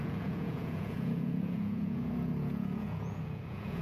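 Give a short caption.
Steady rumble of road traffic, swelling as vehicles pass.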